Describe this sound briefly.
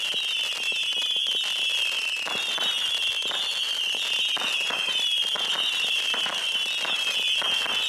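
A 750-shot Saturn missile battery firing continuously.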